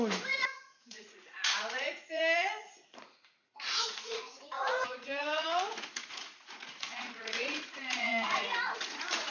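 Young children's excited high-pitched voices and exclamations, with rustling and crinkling of brown paper gift bags being opened from about halfway through.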